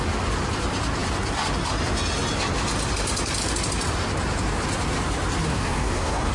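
Water spraying from a hose onto a tractor's engine and bodywork, a steady hiss with louder spells of spray about one and a half seconds in and again around three to four seconds in.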